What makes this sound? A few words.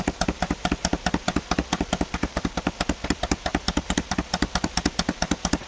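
clicking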